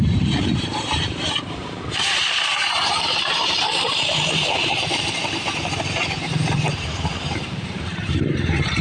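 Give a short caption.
Wooden rake dragged through a layer of palay (unhusked rice) spread out to dry, a grainy hiss of rice kernels shifting. Several loud low rumbling bursts come and go over it.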